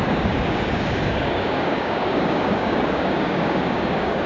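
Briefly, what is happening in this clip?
Ocean surf breaking and washing up a sandy beach: a steady rush that swells and eases slowly, with some wind.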